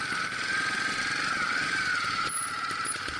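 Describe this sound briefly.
Trials motorcycle engines running at low speed on a rough, steep trail.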